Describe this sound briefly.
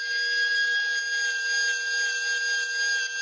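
Dremel rotary tool running with a steady whine as its bit drills and grinds out the plastic of a model kit's hull, a rough, uneven grinding over the tone.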